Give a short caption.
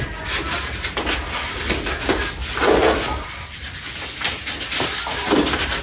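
Thin disposable plastic gloves rustling and rubbing faintly as they are pulled and worked onto the hands, broken by a few brief faint sounds.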